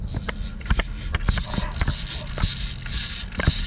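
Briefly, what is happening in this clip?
Sport-fishing boat's engine running with a steady low rumble.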